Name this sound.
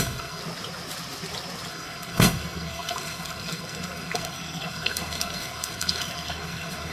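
knocks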